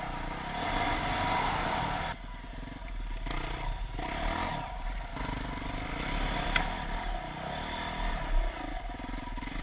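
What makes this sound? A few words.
motorcycle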